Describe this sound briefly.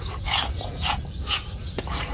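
A person biting into and chewing a piece of grilled pork belly (samgyeopsal).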